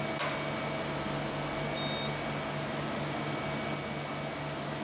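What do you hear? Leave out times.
Steady hum of a powered-up Okuma LB 300M CNC lathe.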